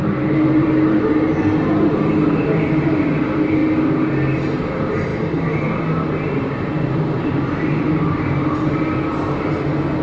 Oberkassel, Düsseldorf, Deutschland - Düsseldorf, Stoschek Collection, First Floor
Inside the Stoschek Collection on the first floor during the exhibition number six - flaming creatures. The sound of an media installation by John Bock in the wide fabric hall ambience.
This recording is part of the exhibition project - sonic states
soundmap nrw - social ambiences, sonic states and topographic field recordings